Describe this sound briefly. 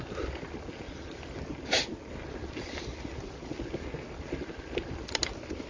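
Bicycle tyres rolling over a dirt and gravel road, with wind noise on the handlebar camera's microphone.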